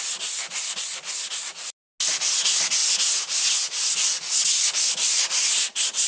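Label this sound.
sanding block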